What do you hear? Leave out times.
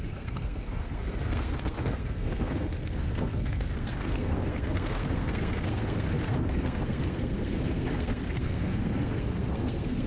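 Wind rushing over the camera microphone, with the mountain bike's tyres rolling over a dry-leaf-covered dirt trail and knocks and rattles from the bike over bumps.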